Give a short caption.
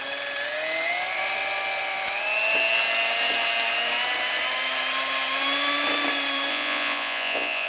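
Electric hand mixer running, its beaters creaming a stick of butter in a glass bowl.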